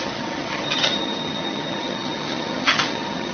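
Cardstock paint sample strips being set down and slid into place on a picture frame's glass: three light taps over a faint steady hiss.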